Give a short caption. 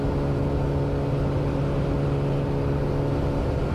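A 1000 cc litre-class superbike engine running at a steady cruise.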